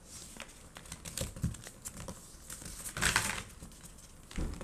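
A sheet of paper being folded and creased by hand: a few short rustles, the loudest about three seconds in.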